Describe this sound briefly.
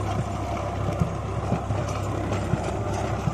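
Sonalika tractor's diesel engine running steadily under load while driving a rotavator through dry soil, a low drone with irregular clattering knocks from the tilling.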